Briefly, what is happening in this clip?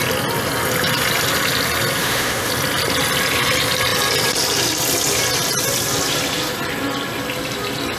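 Kitchen spray faucet running steadily into a stainless-steel sink.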